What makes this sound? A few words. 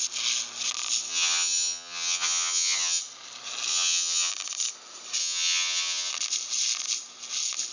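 welder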